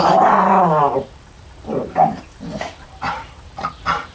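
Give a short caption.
A dog growling in play.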